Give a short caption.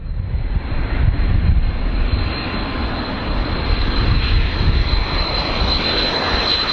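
Boeing 727 jet airliner flying low on final approach, its three rear-mounted Pratt & Whitney JT8D turbofans giving a loud rushing roar over a deep rumble. A high thin whine holds steady.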